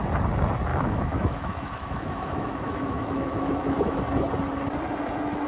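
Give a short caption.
Wind buffeting the microphone and tyre noise from an electric moped-style bike riding at about 17 mph.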